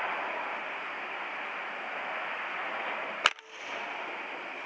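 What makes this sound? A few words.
air rifle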